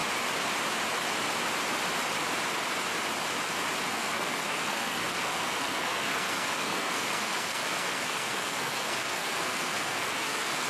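Heavy rain pouring down steadily, a dense even hiss with no breaks.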